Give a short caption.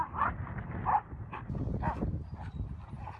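A Belgian Malinois giving short high yips.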